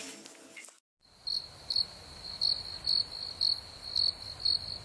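Crickets chirping at night, short high-pitched chirps repeating about twice a second, starting about a second in after a brief cut, over a low steady rumble.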